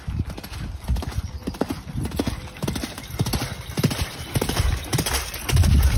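Horse hoofbeats on a sandy arena: irregular dull thuds of hooves at a walk, with a brief loud low rumble about five and a half seconds in.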